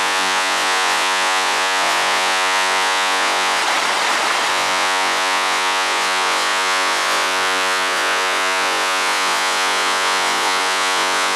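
Small woodland stream rushing and splashing over mossy rocks and little cascades, a steady, loud rush of water.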